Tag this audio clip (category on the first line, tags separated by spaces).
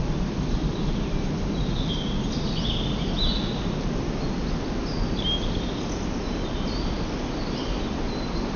Soundscapes > Nature
nature natural-soundscape data-to-sound Dendrophone raspberry-pi alice-holt-forest sound-installation artistic-intervention field-recording modified-soundscape weather-data phenological-recording soundscape